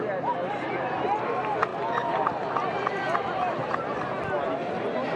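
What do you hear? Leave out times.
Crowd at a rugby ground.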